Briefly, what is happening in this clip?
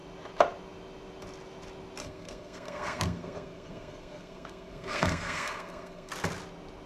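Hands handling a plastic filament spool and the printer's top.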